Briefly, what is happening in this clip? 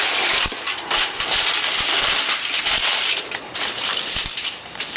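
Aluminium foil crinkling and crackling as it is folded by hand around a paper template.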